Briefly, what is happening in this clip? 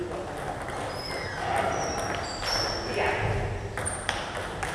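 Table tennis ball clicking off paddles and the table in rallies, in sharp irregular knocks, with people talking throughout.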